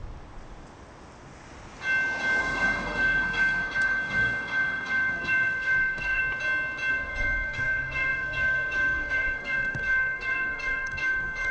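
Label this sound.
crossing bell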